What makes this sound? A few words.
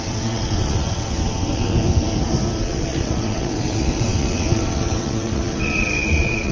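vehicle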